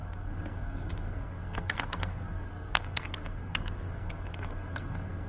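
Computer keyboard typing: quick key clicks in two short runs, about one and a half and two and a half seconds in, with a few scattered clicks after, over a steady low hum.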